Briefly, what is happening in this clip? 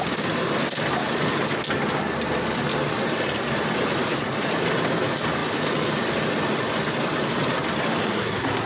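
Inside a vehicle driving on a rough dirt track: a steady rumble of tyres and suspension on the dirt, with scattered rattling clicks and knocks as the cab jolts over bumps.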